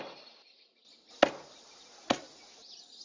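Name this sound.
mallet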